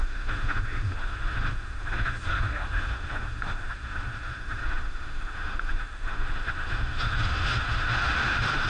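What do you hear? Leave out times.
Wind buffeting the microphone of an action camera on a moving road bike: a heavy, uneven low rumble, with a steady higher whir from the riding underneath.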